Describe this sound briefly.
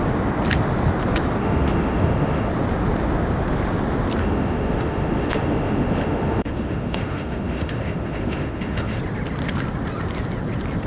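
Footsteps scuffing and clicking over wet rock and stones, over the steady wash of surf breaking offshore.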